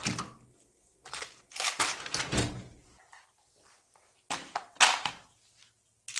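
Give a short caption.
Hands working with metal front-fork parts on a wooden workbench: an irregular run of knocks, clatters and scrapes as components are picked up, moved and set down.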